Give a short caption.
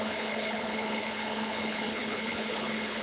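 ILIFE V5S robot vacuum running steadily across a hard floor.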